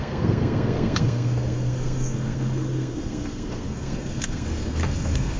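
Wind rushing over the microphone of a cyclist's helmet camera while riding on a road, with a motor vehicle's engine running close by as a steady low tone. A few sharp clicks come through on top.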